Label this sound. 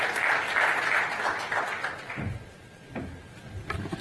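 applause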